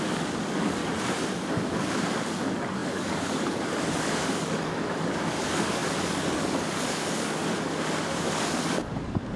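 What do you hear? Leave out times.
Wind buffeting the microphone over the wash of waves.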